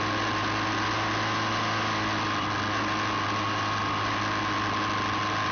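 Ducati 748's 90-degree V-twin engine running hard at steady revs, heard loud from onboard the bike.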